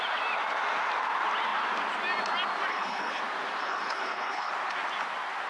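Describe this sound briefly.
Soccer field sound of players' distant shouts and calls.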